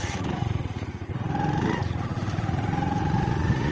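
Small Honda motorcycle's engine running as the bike rides along, its note climbing gradually from about one and a half seconds in as it picks up speed.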